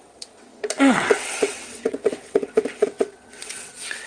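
Old diesel fuel filter element squeaking against its housing as it is twisted and pulled out by hand. A loud squeak falls in pitch with a scrape about a second in, then a quick run of short squeaks follows, about five a second, for just over a second.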